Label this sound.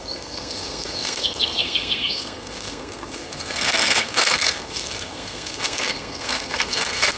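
bucksaw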